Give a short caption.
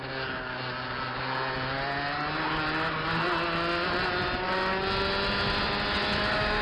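Rotax 125cc two-stroke kart engine heard onboard.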